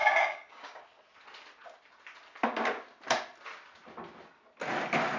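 Clunks and clicks as a food processor's plastic lid and pusher are handled. About five seconds in, its motor starts and runs steadily, pureeing chopped tomatoes.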